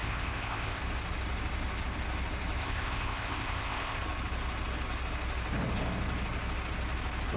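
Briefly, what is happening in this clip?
Diesel engine of a HOWO dump truck running steadily while its tipper bed is lowered after unloading river sand.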